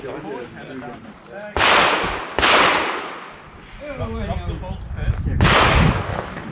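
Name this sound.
gunshot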